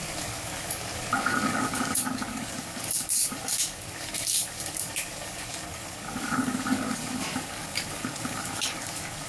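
Chicken pieces simmering in their juices in a wok on an induction hob: a steady bubbling with a few sharp pops. A low hum comes in twice, for about a second each time.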